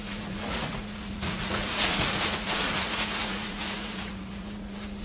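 A low steady hum under a rushing, hissing noise that swells in the middle, then a single light knock near the end, as a plastic bottle of bubble bath is set down on the bath's rim.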